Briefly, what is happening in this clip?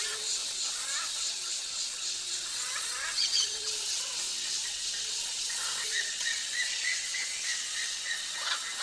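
Wild birds calling in woodland.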